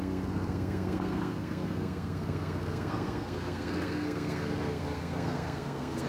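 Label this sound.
engine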